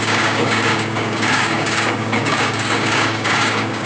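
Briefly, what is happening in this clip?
A belt-driven mini rice sheller and its 20 hp electric motor running with a steady drone.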